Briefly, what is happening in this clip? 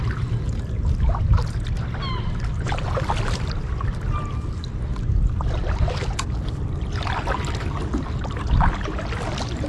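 Kayak paddle strokes: the blade dipping and splashing, with water dripping and trickling off it between strokes, over a steady low rumble.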